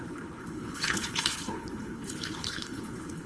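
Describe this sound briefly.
Soup broth being ladled into a ceramic bowl: a few short bouts of pouring, splashing and dripping.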